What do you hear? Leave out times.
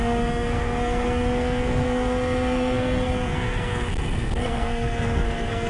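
Yamaha R6's inline-four engine running at steady high revs at expressway speed, with heavy wind noise rumbling over the microphone.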